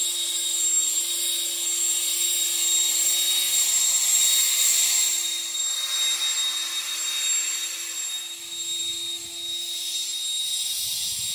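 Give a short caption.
Harbor Freight Bauer electric leaf blower running steadily at full speed, a constant motor whine over the rush of blown air as leaves are cleared.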